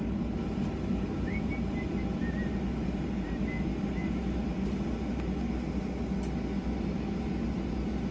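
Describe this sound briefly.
Cabin noise of a Boeing 737-700 taxiing slowly at idle, heard from a window seat beside the engine: a steady low hum of the CFM56 turbofan and air.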